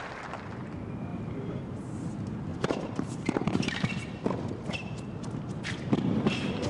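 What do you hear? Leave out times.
Tennis rally on an indoor hard court.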